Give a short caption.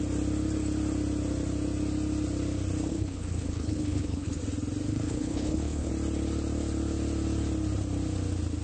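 Quad bike (ATV) engine running at a steady pace.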